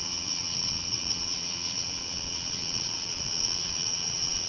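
A steady, high-pitched chorus of crickets and other night insects singing, with no breaks.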